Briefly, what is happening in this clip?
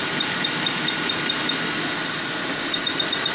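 Quick 861DW hot air station blowing a steady hiss of air while its temperature-up button beeps at each step as the set point is raised toward 400 degrees.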